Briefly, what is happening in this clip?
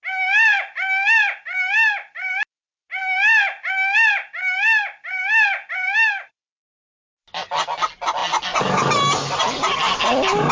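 Poultry calling. Short, identical pitched calls come in quick runs of four or five, repeated several times.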